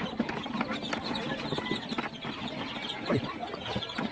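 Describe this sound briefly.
Chickens clucking in the background, with scattered sharp taps and clicks from hands working string around a plastic water jug.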